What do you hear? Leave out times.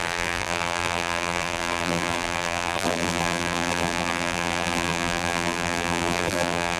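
Large sawmill band saw running steadily, a mechanical hum with hiss.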